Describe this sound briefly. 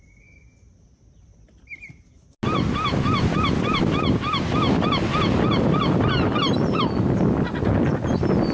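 Birds outdoors: a few faint short chirps over quiet ambience with a thin steady high tone.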